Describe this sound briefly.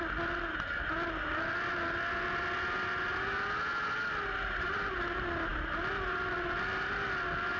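Compact speedcar engine racing at high revs, heard from on board the car, its pitch dipping and rising over and over as the throttle is lifted and reapplied through the corners.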